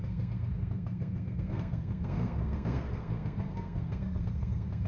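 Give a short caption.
Two-stroke engine of a 1995 Suzuki V100 scooter running at idle, steady throughout.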